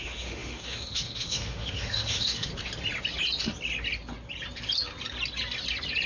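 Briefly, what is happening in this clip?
A flock of budgerigars chattering and warbling: a continuous stream of high chirps, with a few louder bursts of rapid chatter.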